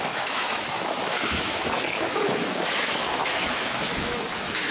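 Hockey play: a dense, rapid clatter of sticks and puck, with a few louder noisy swells.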